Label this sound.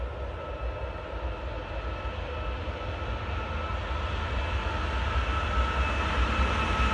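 freight train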